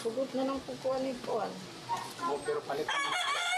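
A rooster crowing once, a loud drawn-out call that begins about two and a half seconds in.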